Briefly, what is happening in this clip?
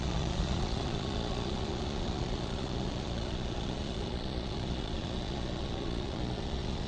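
Plasser & Theurer Unimat Compact track-tamping machine's diesel engine running with a steady low hum.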